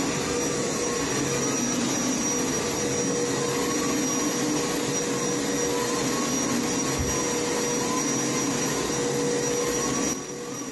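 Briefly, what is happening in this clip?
Hoover Power Scrub carpet cleaner running steadily, with a steady motor whine.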